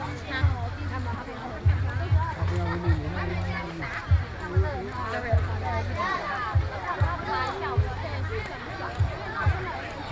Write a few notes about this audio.
Triathlon, Children's sports competitions, Sony PCM D50, Binaural recordings